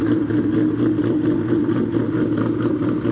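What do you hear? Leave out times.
Ford Mustang GT's Coyote 5.0 V8 idling on a Lund Racing ghost cam idle tune. The tune makes the stock engine idle with a loud, uneven, choppy lope, like an engine with an aggressive camshaft.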